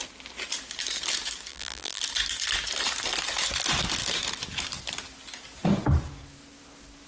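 Silver foil wrapper of a trading-card pack crinkling and tearing as it is pulled open by hand, loudest about four seconds in, followed by a short low sound about six seconds in.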